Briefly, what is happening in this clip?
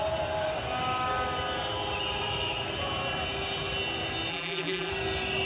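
Many horns sound together in overlapping held blasts at different pitches, over the steady din of a large crowd celebrating in the street.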